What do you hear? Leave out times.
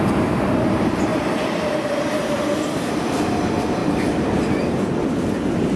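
DB electric locomotive hauling an intermodal freight train past at speed. A steady rumble of wheels on rail starts suddenly, with a faint whine and a few light clicks.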